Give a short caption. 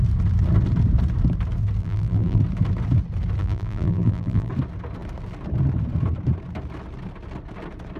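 Heavy rain heard from inside a Peugeot 408's cabin: rain on the car body and windshield over a steady low rumble of tyres on the wet road.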